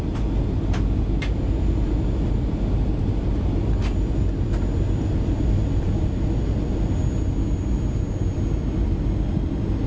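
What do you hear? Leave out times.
Steady low rumble of engine and airflow noise inside a jet airliner's cabin during its descent to land.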